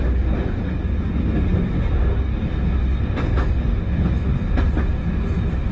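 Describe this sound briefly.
British Rail Class 144 Pacer diesel unit running: a steady low diesel rumble with irregular sharp clicks and clacks throughout.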